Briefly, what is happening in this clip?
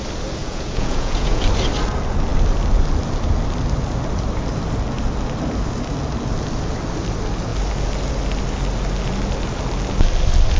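Meat and ribs sizzling on a grill, a steady crackling hiss that shifts in level at each change of shot, with a low rumble swelling in places.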